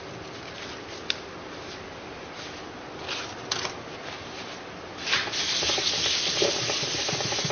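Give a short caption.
Scattered taps and rustles of pads being handled and the surface being wiped.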